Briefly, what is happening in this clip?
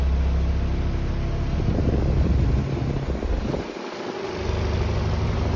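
1977 Toyota Land Cruiser HJ45's inline-six diesel engine idling while warming up after a cold start, heard from inside the cab.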